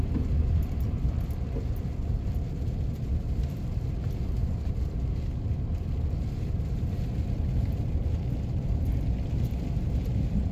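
Steady low road rumble heard inside a moving car, its tyres running over a snow-covered highway.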